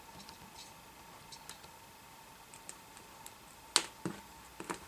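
Alligator-clip test leads clicking lightly as they are handled, a few short clicks with the sharpest about four seconds in, over a faint steady tone.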